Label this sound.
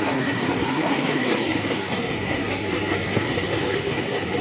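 bulldozer engine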